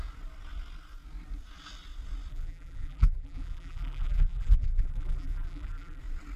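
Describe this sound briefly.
Skis hissing and scraping over chopped-up packed snow during a downhill run, under heavy wind buffeting on the microphone.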